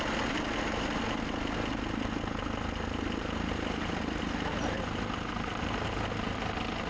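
Medevac helicopter flying in low overhead, its rotor and turbine engine making a steady, loud drone.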